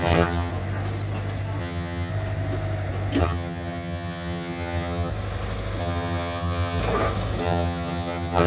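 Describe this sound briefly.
Mitsubishi MM35 mini excavator running steadily while its arm and bucket work and it tracks over dirt, with occasional clanks and knocks.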